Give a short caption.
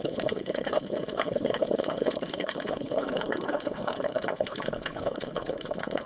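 Underwater ambience picked up by a camera submerged in the sea: a steady muffled hum of water with continual fine crackling clicks.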